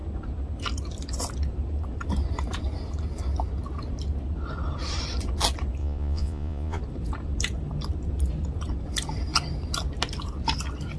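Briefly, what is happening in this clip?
Close-miked chewing of a mouthful of tilapia fish curry and rice, with frequent short sharp mouth clicks, over a steady low hum.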